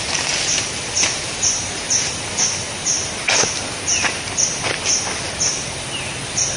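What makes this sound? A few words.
insect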